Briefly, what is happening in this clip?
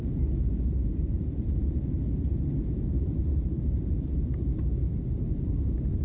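Steady low rumble of a jet airliner's engines and rushing air, heard inside the passenger cabin as the plane climbs after takeoff.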